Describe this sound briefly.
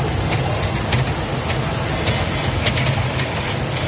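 Small mall amusement-ride train running, heard from inside a carriage: a steady low rumble from the ride with a few light clicks over it.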